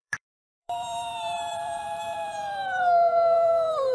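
A short click, then, about a second in, a wolf begins one long howl: a clear, pure call held steady at first, then sliding down in pitch and growing louder near the end.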